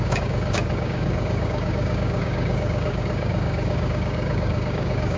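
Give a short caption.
Tractor engine idling steadily, with sharp metal clinks and knocks from the three-point hitch and top link being fitted to a sickle bar mower.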